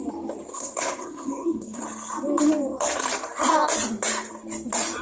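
Metal spoons clinking against plates in a series of sharp clicks as the food is eaten, with children's voices in between.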